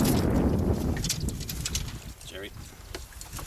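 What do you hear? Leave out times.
Wind rumbling on the microphone.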